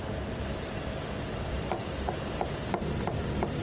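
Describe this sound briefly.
Knife chopping on a cutting board.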